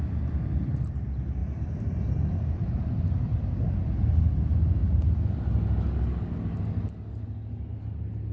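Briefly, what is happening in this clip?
Outdoor street ambience.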